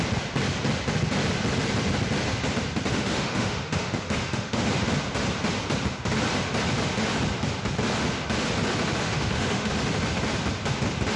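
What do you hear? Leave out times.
Kerala vedikettu fireworks display going off as a dense, continuous barrage of loud firecracker bangs.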